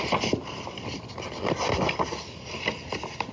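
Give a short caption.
Pages of a paperback picture book being opened and turned by hand: paper sliding and rustling with a string of soft clicks and taps.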